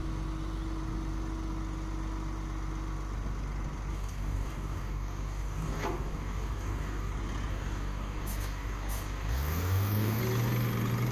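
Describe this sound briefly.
Wheel loader's QSB6.7 six-cylinder diesel engine running steadily as the machine moves.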